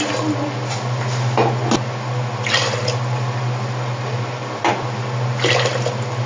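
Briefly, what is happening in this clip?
Water poured from a cup into a pot of meat simmering in tomato sauce, in several splashing pours, over a steady low hum.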